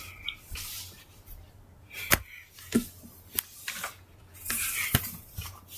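Handling noise close to the microphone: clothing rustling and brushing past as someone moves about, with a few scattered sharp knocks and taps, the loudest about two and a half and five seconds in.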